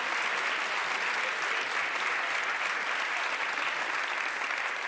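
Studio audience applauding: dense, even clapping.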